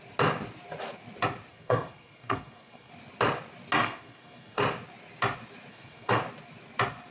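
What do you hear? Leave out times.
A metal fork clicking against a nonstick frying pan as bread rolls are turned in it.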